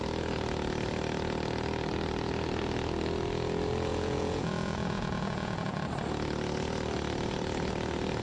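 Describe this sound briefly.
Flat kart's engine running hard at racing speed, heard from the driver's seat.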